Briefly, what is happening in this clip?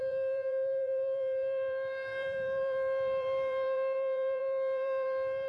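American Signal T-128 rotating warning siren sounding its steady alert signal: one unwavering tone with strong overtones, swelling and fading gently as the horn turns.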